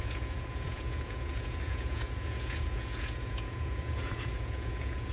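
Cut corn in water simmering toward a boil in a nonstick skillet, stirred with a silicone spatula: soft bubbling, crackling and squishing. Underneath runs a steady low hum.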